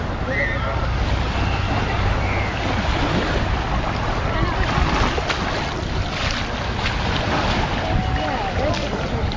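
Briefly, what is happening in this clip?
Open beach ambience: wind on the microphone and breaking surf, with voices in the background.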